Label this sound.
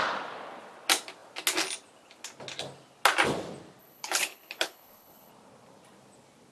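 rifle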